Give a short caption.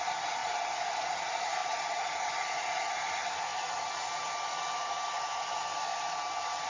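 Handheld hair dryer running continuously, a rush of air with a steady whine in it, blowing onto a pug's coat to dry it after a bath.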